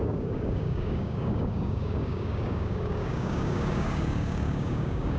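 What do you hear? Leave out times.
Wind rushing over the microphone of a moving motorcycle, with engine and road-traffic noise underneath; steady and loud.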